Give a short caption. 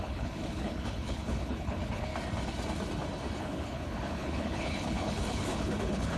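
Freight train rolling past: the steady rumble of loaded freight cars' steel wheels on the rails, with clickety-clack over the rail joints.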